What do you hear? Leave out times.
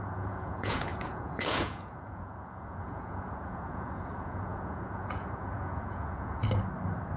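Sharp cracks and bangs of a white bed frame being broken apart by hand.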